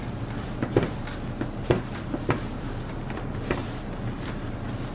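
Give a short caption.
Bread dough sizzling on a hot electric waffle iron: a steady hiss over a low hum.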